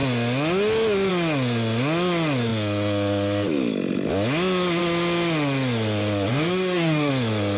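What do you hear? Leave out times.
Stihl MS462 C two-stroke chainsaw with a 36-inch bar, running at full throttle in an Alaskan chainsaw mill and ripping lengthwise through a 34-inch oak log.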